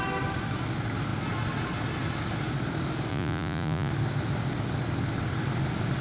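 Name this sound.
traffic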